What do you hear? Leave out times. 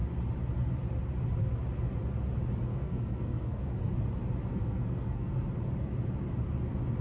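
Steady low rumble of road and engine noise inside a Ford Focus's cabin while driving.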